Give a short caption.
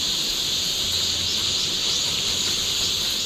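Outdoor chorus of insects making a steady, high, even drone.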